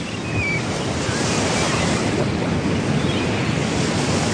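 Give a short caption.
Ocean surf breaking and washing ashore.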